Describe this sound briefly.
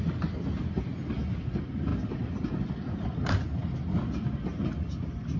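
Vintage wooden-bodied railway carriages rolling past along a platform: a steady low rumble of wheels on rail.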